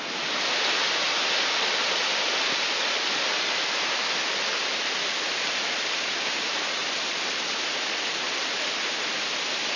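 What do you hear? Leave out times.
Manoa Falls, a tall waterfall, plunging into its pool.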